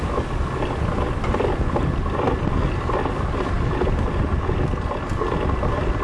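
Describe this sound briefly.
Wind buffeting the microphone of a body-worn camera on a moving bicycle: a steady low rumble with street noise mixed in.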